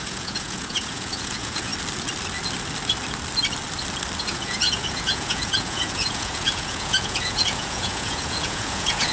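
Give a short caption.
A large flock of young racing pigeons bursting out of a transport truck's crates: a mass of wings flapping and clattering, with many sharp wing claps.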